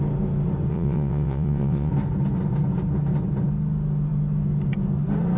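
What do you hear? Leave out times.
Chevrolet Camaro SS's 6.2-litre V8, freshly tuned, heard from inside the cabin as the car accelerates from a near stop up to highway speed. The engine note climbs and falls back several times as it shifts up through the gears.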